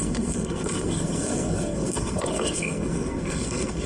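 Mostly quiet background with a couple of faint, brief clicks a little past halfway.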